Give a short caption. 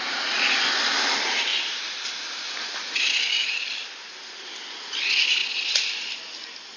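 Orphaned baby raccoon (kit) crying.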